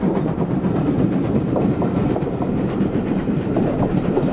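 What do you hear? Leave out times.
A Caledonian Railway steam locomotive passes with its train of coaches, the wheels clattering over the rail joints.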